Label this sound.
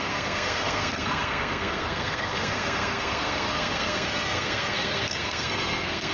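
metal plates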